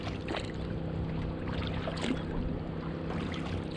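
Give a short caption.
Kayak paddle strokes in calm water.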